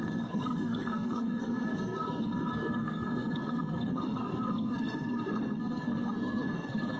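Helicopter cabin noise in flight: the steady drone of rotor and turbine engine with a constant high whine, heard from inside the cabin.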